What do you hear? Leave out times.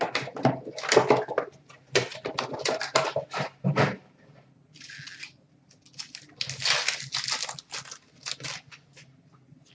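Plastic shrink wrap crinkling and a cardboard tear strip ripping as a sealed trading-card hobby box is opened and its foil packs are handled. Faint, irregular rustles and rips with short pauses.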